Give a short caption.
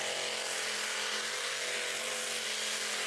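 Supercharged engine of a modified-class pulling tractor at full throttle, dragging the pulling sled.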